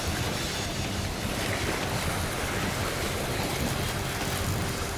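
Steady wind buffeting the microphone over the wash of sea waves against a rocky shore.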